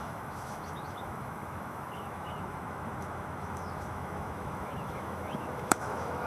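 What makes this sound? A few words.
outdoor ambience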